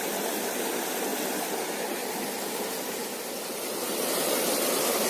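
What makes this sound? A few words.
stream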